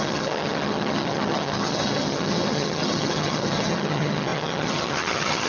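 Sawmill machinery and chain conveyors running: a steady mechanical din at an even level, with faint steady tones in it.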